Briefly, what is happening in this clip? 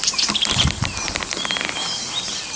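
Wild birds calling in the bush: short high chirps and whistles.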